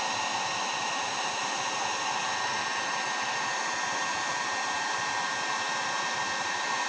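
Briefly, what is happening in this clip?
Heat gun running steadily, blowing hot air onto the aluminium crankcase around the bearing bore to expand it so the tight crankshaft bearing can be driven in.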